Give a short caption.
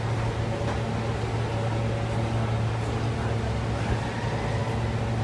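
Steady low hum of a New York City subway car standing in the station with its doors open, its on-board equipment and ventilation running while the train idles.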